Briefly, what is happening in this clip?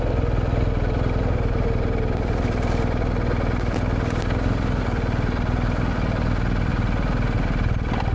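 BMW R1200 GS Adventure's flat-twin engine at road speed, the bike cruising on a steady note.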